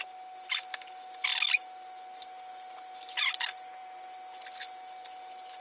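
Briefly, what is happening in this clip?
Dry spice rub rattling in a shaker bottle as it is shaken over meat: a handful of short, separate rattling bursts.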